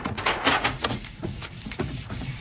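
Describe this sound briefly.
Self-adhesive architectural vinyl film being handled: its paper backing liner rustles and crinkles as it is peeled away, and the film is rubbed down by hand onto a drawer front.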